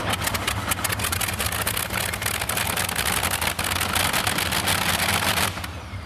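Modified pulling tractor's engine running at idle with a rapid firing beat; much of the upper noise drops away about five and a half seconds in, leaving a lower rumble.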